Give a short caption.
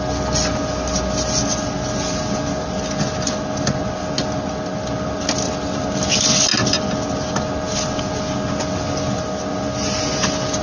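A laptop motherboard and its plastic bottom case being handled and fitted together, making scattered clicks and knocks.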